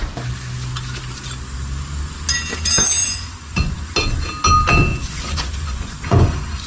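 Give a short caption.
Metal clanks and clinks as a 2008 GMC Envoy's front brake rotor is slid onto the wheel hub studs and the brake caliper is handled back into place.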